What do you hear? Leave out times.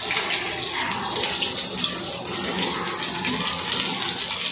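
Rice-flour-coated rawas (Indian salmon) fillets sizzling in shallow oil in a flat pan: a steady crackling hiss.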